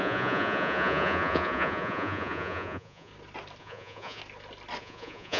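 A car engine running as it drives along a street, a steady hum that cuts off abruptly about three seconds in. Quieter scattered light taps and scrapes follow.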